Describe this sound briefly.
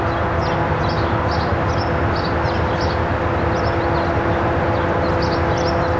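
Birds chirping over a steady humming tone from an approaching Norfolk Southern diesel-led freight train, the sound growing slowly louder as the train nears.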